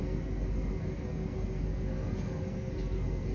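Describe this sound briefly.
Steady cabin hum of a parked airliner: air-conditioning noise over a deep rumble, with a constant low whine.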